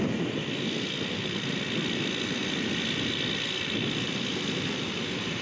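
Farm tractor pulling a round baler, its engine running steadily; the sound starts abruptly just after the start.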